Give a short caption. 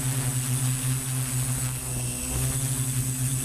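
Multirotor drone's electric motors and 15x5.5 propellers running in flight, heard from a camera on the airframe: a loud, steady hum with a thin high whine above it.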